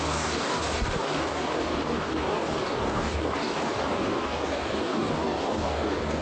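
Small river flowing steadily, an even rush of water over rocks, with a short knock about half a second in.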